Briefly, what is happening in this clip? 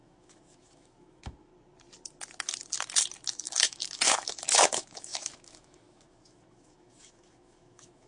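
Baseball cards being handled and slid against each other.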